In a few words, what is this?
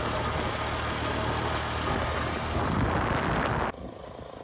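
diesel engine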